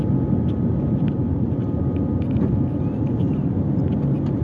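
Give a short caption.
Cabin noise inside a Boeing 787-9 descending on approach: a steady low rumble of airflow and engines, with a steady tone above it and a fainter whine that slides up and down in pitch a few times, and scattered light rattles.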